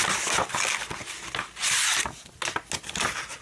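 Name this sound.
paper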